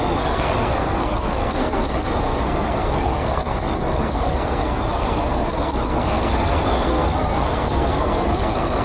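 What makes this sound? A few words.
insects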